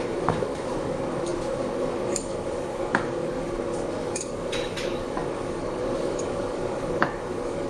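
Steel valve keepers, springs and valves from a Fiat 1200 cylinder head clinking as they are taken off the head and set down on a metal workbench: a few sharp clicks, the loudest about a half, three and seven seconds in, among lighter clinks. A steady hum runs underneath.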